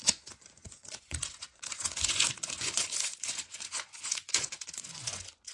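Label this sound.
card pack wrapper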